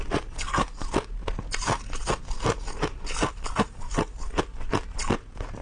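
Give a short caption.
Hard crushed ice being bitten and chewed.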